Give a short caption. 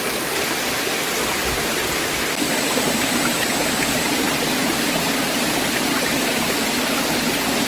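Steady rush of flowing water, with a few faint knocks in the later part.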